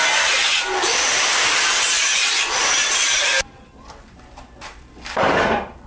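Angle grinder cutting into steel plate, a loud steady hiss that stops abruptly a little under three and a half seconds in. About a second and a half later comes a single loud clunk.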